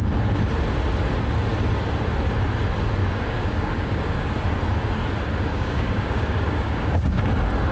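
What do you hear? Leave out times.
Steady low road rumble and engine hum inside a moving car's cabin.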